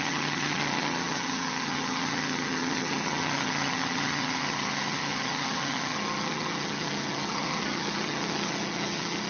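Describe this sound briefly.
Small gasoline-engine portable water pump running steadily, with water gushing from its discharge hose onto rock.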